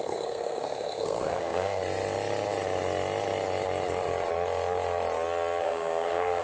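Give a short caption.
Two-stroke chainsaw running at high revs while cutting into the trunk of a large standing tree; its pitch wavers up and down as the chain bites and frees in the wood.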